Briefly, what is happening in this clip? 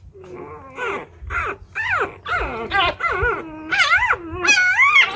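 Newborn Labrador puppies whimpering and crying in many short, high calls that rise and fall in pitch.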